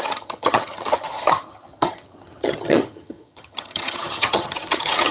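Thin clear plastic bag crinkling and rustling as it is pulled off a vinyl Funko Pop figure, after some handling of the cardboard box and its plastic insert. The crinkling turns dense and loud in the last two seconds.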